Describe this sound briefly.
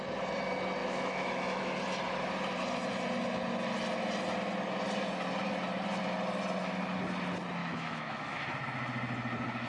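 Class 55 Deltic's twin Napier Deltic two-stroke diesel engines working under power with a train, growing from faint to loud as the locomotive approaches, the engine note dropping in pitch late on as it passes.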